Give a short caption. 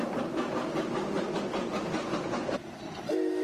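Real steam locomotive chuffing in a fast steady rhythm.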